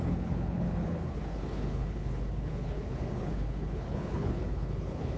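Tour boat's engine running steadily under way, a low even hum, with water rushing past and wind on the microphone.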